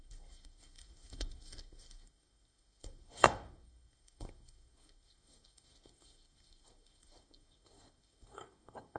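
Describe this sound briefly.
A rusty, oil-soaked screw being turned by hand out of an antique tap wrench.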